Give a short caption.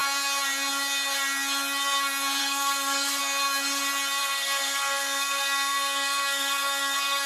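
Cordless drill running at one steady speed, sanding the outboard motor's metal skeg to scuff it: a constant motor whine over the scratchy rasp of the abrasive.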